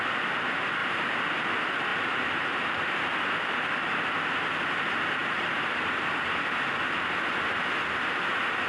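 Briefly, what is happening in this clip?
Heavy rain pouring onto a wet road, a steady dense hiss.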